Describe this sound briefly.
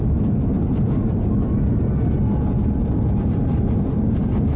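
Steady, loud rumble inside the cabin of an Airbus A340-600 rolling along the runway, from its four Rolls-Royce Trent 500 engines and the wheels on the pavement.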